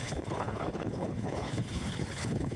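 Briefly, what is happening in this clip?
Wind buffeting a phone's microphone on an open bridge: a loud, rumbling rush that rises and falls unevenly.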